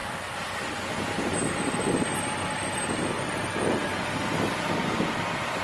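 Steady city street noise of heavy trucks and traffic running, from a snow-removal crew with a dump truck and snowblower working up the street. A few soft low thuds come through in the second half.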